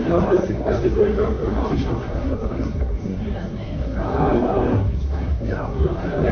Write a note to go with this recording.
schindler's heuriger, lederergasse 15, 4020 linz